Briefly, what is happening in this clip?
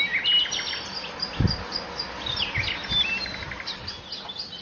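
Songbirds chirping and twittering in quick trills, rapid repeated notes and short glides, with a few briefly held whistled notes.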